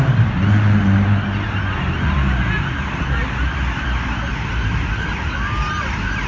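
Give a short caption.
Emergency vehicle siren sounding.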